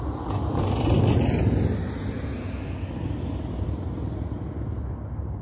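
A car passing on the road, its tyre and engine noise swelling to a peak about a second in and then fading, over a steady low rumble of wind and distant traffic.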